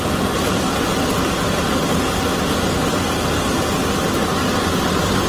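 Water boiling hard in a wok set up for steaming, a steady rushing noise.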